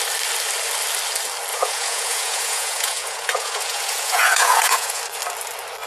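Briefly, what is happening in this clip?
Slices of mochi rice cake frying in butter in a nonstick frying pan.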